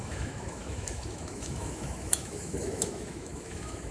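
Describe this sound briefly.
Wind buffeting the microphone of a camera moving along on a bicycle.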